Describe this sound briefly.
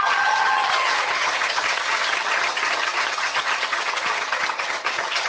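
Audience applauding a dance performance.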